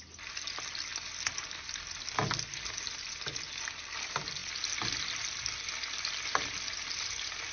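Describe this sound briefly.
Kitchen food-preparation sounds: a steady hiss with many small clicks and taps, in a few edited stretches.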